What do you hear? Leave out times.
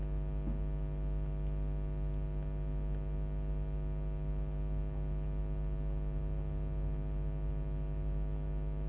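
Steady electrical mains hum with a ladder of evenly spaced overtones, unchanging throughout, with a few faint clicks.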